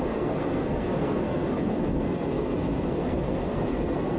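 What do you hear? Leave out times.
Steady rolling rumble of a moving passenger train, picked up on the rear open platform of its last car, with a double-stack container freight train running close alongside on the next track.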